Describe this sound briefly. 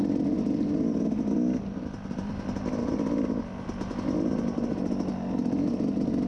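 Dirt bike engine under way on a trail, rising and falling with the throttle, with a few brief lulls where the throttle is shut off.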